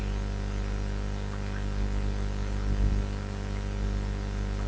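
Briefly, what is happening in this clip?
Steady electrical mains hum with a light hiss in the recording.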